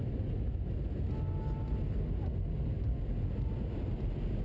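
Steady, loud rush of engine and wind noise inside a small propeller plane's cabin with the side door open at jump altitude.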